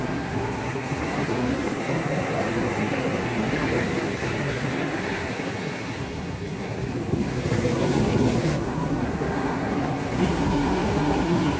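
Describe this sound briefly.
Big monsoon waves breaking and washing up a sandy beach, the surf swelling and easing with each wave.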